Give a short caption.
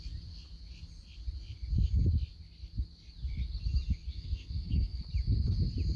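A steady, high-pitched insect buzz beside a marsh.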